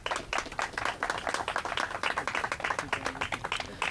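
Applause from a small group of people: many overlapping hand claps that stop just before the end.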